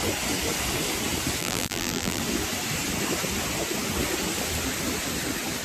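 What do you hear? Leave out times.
Wind buffeting the microphone over the surf of waves breaking on a rocky shore.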